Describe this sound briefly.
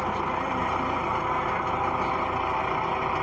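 Concrete mixer truck running steadily with its drum turning as it discharges concrete.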